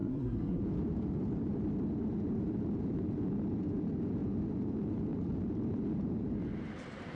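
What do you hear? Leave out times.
Jet airliner on its landing rollout, heard from inside the cabin: a loud, steady rumble of the wheels on the runway and the engines.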